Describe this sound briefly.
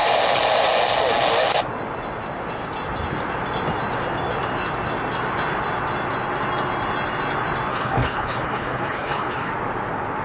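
Scanner radio picking up railroad transmissions.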